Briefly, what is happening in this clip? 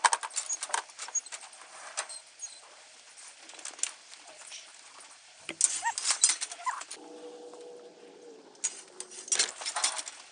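Irregular metallic clanks and rattles from a steel sheep-handling chute and its sorting gates as ewes are moved through it.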